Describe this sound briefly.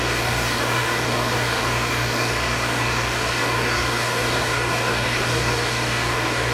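Metal lathe running steadily through a light turning cut on a 304 stainless steel bar. A long stringy chip peels off the tool over a constant low motor hum.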